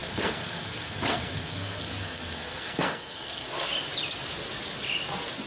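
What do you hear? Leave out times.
Steady heavy rain falling.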